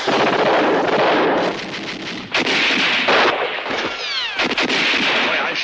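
Dense gunfire: many shots in quick succession, overlapping into near-continuous bursts, with a falling whine about four seconds in.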